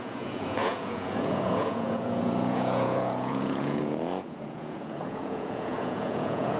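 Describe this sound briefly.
A stream of classic and modern motorcycles riding past one after another, their engines revving and changing pitch up and down as each goes by.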